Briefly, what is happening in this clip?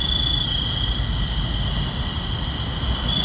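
Crickets trilling steadily on a summer night.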